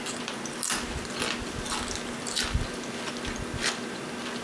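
Close-miked chewing of tortilla chips dipped in salsa: a handful of sharp crunches, irregularly spaced, over quieter chewing.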